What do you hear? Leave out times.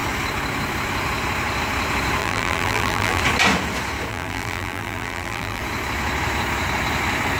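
Mack MRU garbage truck with a Heil front-loader body running, its engine driving the hydraulics that lift trash carts on the front arms over the cab into the hopper and lower them again.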